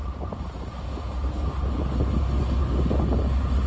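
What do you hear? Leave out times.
Amtrak GE P42DC diesel-electric locomotive passing close below, its engine giving a deep steady rumble with a steady whine on top.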